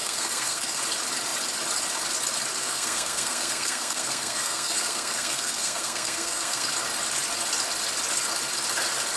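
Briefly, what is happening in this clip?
An LG top-loading washing machine filling, with water gushing steadily into the drum and splashing onto a load of leafy vegetables.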